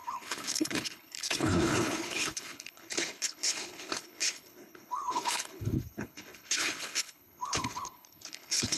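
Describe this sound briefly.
Hand pruning shears snipping twigs and small branches off a young jackfruit tree: sharp metallic clicks scattered throughout, with bursts of leaves rustling as the branches are handled.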